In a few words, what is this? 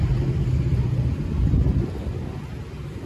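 engine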